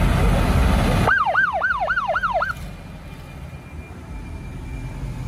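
Siren on an old truck with red roof beacons, giving a short yelp of about five quick rising-and-falling wails. A loud rush of noise comes before it, and after it the truck's low engine rumble goes on.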